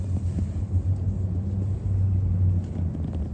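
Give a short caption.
A steady low rumble.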